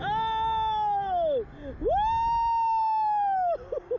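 A woman's long, high-pitched wailing screams on a reverse-bungee thrill ride: two held cries of about one and a half seconds each, each dropping in pitch as it ends.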